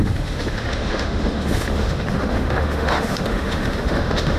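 Mountain bike rolling along a dirt trail strewn with dry leaves: the tyres crackle and crunch over leaves and grit above a steady low rumble, with a louder knock right at the start.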